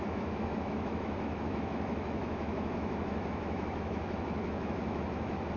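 Diesel-electric locomotive standing at the platform with its engine idling: a steady low hum under an even rush of cooling fans and blowers.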